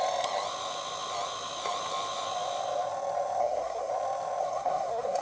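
KitchenAid stand mixer running steadily, its motor and gearing giving an even hum as it kneads a stiff currant bun dough.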